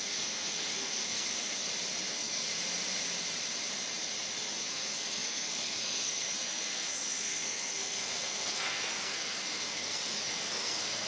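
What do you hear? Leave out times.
Belt conveyors of a MiTek CDS jig line running: a loud, steady mechanical drone, with a handful of sharp knocks scattered through it.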